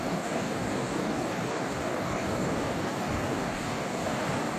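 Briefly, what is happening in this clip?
Fast-flowing river running over rocks and rapids: a steady, unbroken rush of water.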